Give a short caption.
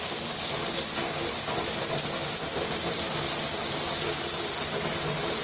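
Heavy rain pouring steadily, with water streaming off the roof edge and splashing into puddles on the flooded patio. A faint steady hum runs underneath.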